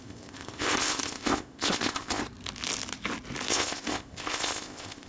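Fluffy bingsu bead slime being squeezed, stretched and folded by hand, giving off sizzly crackling in repeated bursts about once a second as the beads and air pockets pop.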